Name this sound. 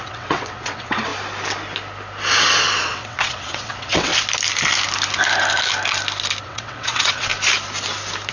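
plastic bag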